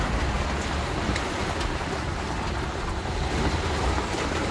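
Heavy rain falling on a campervan, heard from inside: a steady hiss with a low rumble underneath.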